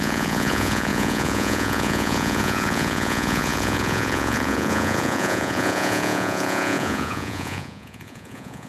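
1955 Dodge's 318 V8 revving hard through a burnout, the rear tyre spinning and smoking; the revs climb and then fall back near the end of the burnout. About seven and a half seconds in, the sound drops abruptly to a quieter, more distant engine.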